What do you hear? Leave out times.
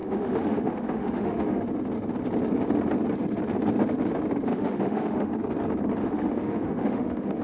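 Wheels of an engineless downhill kart rolling over asphalt.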